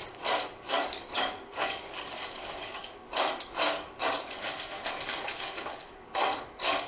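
Crisp fried cut mirchi bajji pieces rattling and sliding against a stainless steel bowl as it is shaken to toss them in red chilli powder. Three runs of quick shakes, about two to three a second, with short pauses between.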